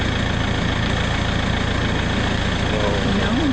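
Steady low rumble with a haze of hiss, unchanging throughout.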